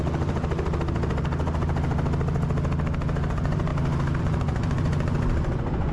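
Robinson R44 helicopter landing, its main rotor chopping rapidly over the steady drone of its piston engine. The higher part of the sound eases slightly about five and a half seconds in as it settles on the pad.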